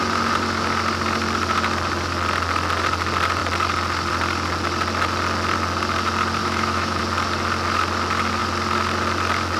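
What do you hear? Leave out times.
Single-engine light aircraft's piston engine and propeller running steadily in level flight, heard from inside the cockpit. It is an even drone with a strong steady higher hum, with no change in pitch.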